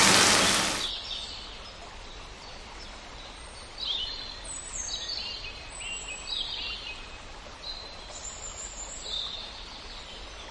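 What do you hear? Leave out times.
Chole gravy bubbling and sizzling in a pan.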